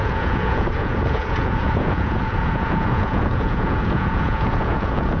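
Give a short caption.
Wind rushing over a bike-mounted camera's microphone at racing speed, mixed with road and tyre noise, with a thin steady tone underneath.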